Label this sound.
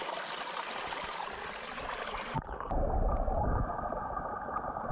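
stream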